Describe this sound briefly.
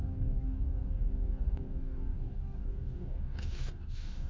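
Low, steady rumble of road noise inside a moving car's cabin.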